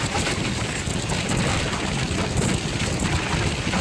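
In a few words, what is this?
train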